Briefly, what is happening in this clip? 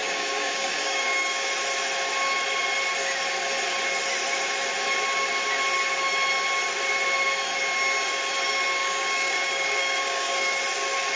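CNC router spindle running at high speed, its cutter carving relief scrollwork into a wooden panel: a steady high whine over a hiss.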